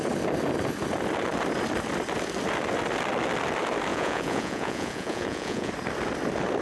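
Steady wind rush over the microphone of a moving motorcycle, with the bike's engine and road noise running underneath.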